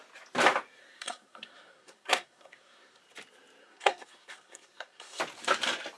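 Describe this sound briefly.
Plastic cases of small rotary-tool points and hand tools picked up and set down.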